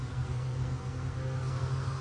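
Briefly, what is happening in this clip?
Lawn mower engine running steadily outside the door, a low even hum with no change in pitch.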